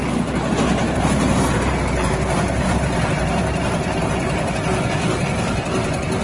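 Corn puff extrusion production line with a twin-screw extruder running, giving a steady, even machine hum.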